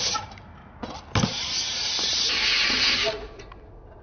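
BMX bike tyres hissing as they roll over a concrete bowl, with a sharp knock about one and a half seconds in. The hiss drops away about half a second in, returns with the knock, and fades out near the end.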